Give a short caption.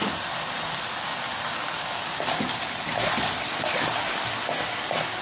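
Chicken pieces sizzling in a hot wok.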